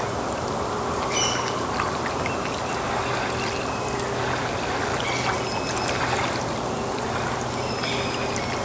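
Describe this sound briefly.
Small waves lapping and splashing at the lake's edge.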